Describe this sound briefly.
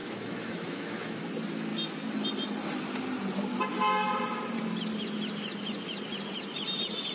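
City road traffic with a steady low hum, and vehicle horns tooting a few times.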